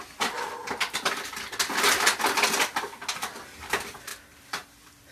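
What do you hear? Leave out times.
Crinkling and rustling of a plastic snack bag being carried and handled, with scattered clicks and knocks.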